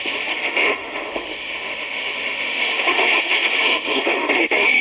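Lowe HF-225 Europa shortwave receiver hissing with static as it is tuned between stations on the 31 m band. The noise sits in a narrow mid band and grows louder in the second half, with a brief dropout near the end.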